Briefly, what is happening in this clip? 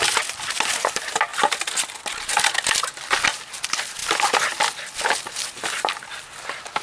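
Coca-Cola 2-liter plastic bottle crinkling and crackling as a Boston terrier grips and chews it, with irregular sharp cracks throughout.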